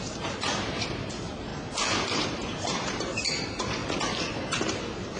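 Badminton rally: rackets striking the shuttlecock in a string of sharp smacks at an uneven pace, the loudest about two seconds in.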